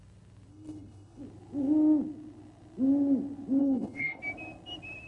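An owl hooting: a series of low, rounded hoots, the loudest in the middle, followed near the end by a few short, high, thin notes that step upward.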